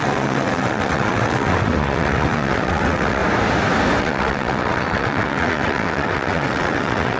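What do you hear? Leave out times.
City street traffic noise, steady.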